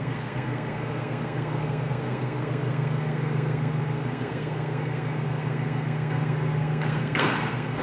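Steady low machinery hum throughout. Near the end comes a metallic rattle and two knocks as the stainless steel sliding table of a meat band saw is pushed along its rails.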